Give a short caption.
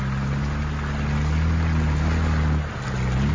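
Off-road 4x4's engine revving up and down under load.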